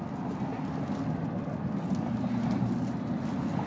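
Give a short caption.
Steady low rumble, with faint scattered rubbing and handling noises as a latex helium balloon is held against the mouth.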